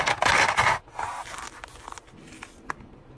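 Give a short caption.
Ice cubes and plastic ice trays being handled.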